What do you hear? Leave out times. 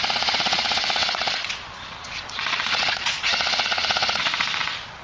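Airsoft automatic rifle firing on full auto: a rapid clatter of shots in two long bursts.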